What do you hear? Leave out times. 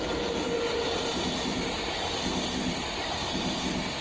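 An electric-hauled passenger train passing through a station.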